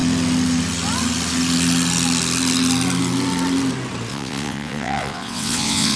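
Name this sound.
car engine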